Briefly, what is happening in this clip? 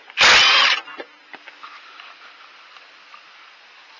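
A steel pry bar knocking and scraping against a Case Ingersoll tractor's steel frame and linkage. Two light knocks come first.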